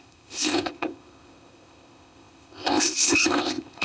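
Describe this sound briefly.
Metal scraping and clacking as the throttle slide of a Mikuni carburettor is worked up and down in its bore, in irregular clusters of short strokes.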